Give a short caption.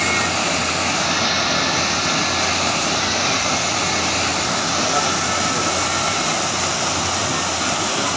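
Steady rushing noise of a dredge discharge pipe blasting sand-and-water slurry high into the air, with a low steady hum underneath.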